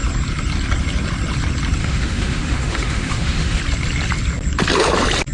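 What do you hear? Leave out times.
Steady wind rumble on the microphone beside open water.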